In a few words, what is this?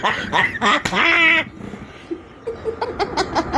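laughter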